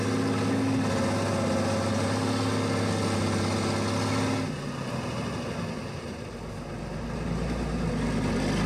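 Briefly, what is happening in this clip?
Tatra 813 8x8 truck's air-cooled V12 diesel working under heavy load as it crawls through a ditch, its revs stepping up and down.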